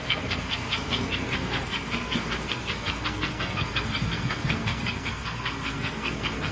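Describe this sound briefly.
American Flyer 301 4-4-2 Atlantic toy steam locomotive running on its track, its choo-choo sound unit giving a rapid, even chuffing over the whir of the motor and wheels.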